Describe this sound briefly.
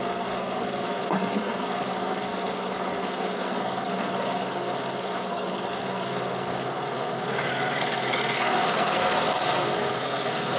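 Scroll saw running and cutting through a wooden intarsia piece as it is fed into the blade.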